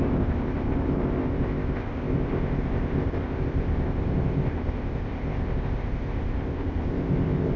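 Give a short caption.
Aprilia Tuono V4 motorcycle's V4 engine through an SC Project slip-on exhaust, revving up and dropping back repeatedly through the gears.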